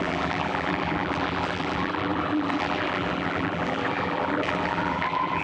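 Ice hockey play: skates scraping the ice and the sharp clacks of sticks and puck over a steady din of voices. A referee's whistle starts blowing near the end, stopping play.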